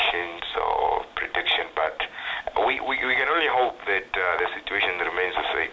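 A man speaking over a telephone line, the voice thin and cut off above about 4 kHz.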